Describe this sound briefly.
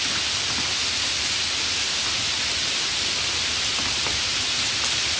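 Steady, even hiss of noise, like rain or static, with a few faint ticks scattered through it.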